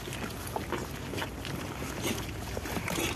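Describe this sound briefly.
A litter of puppies eating together from a shared plastic bowl: irregular soft clicks and smacks of chewing and lapping.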